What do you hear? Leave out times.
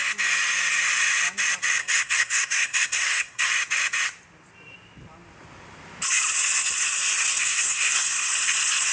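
Compressed air hissing from an air-gun nozzle into the drain hole of a Royal Enfield engine's spark-plug well, blowing out water trapped there because the hole was blocked.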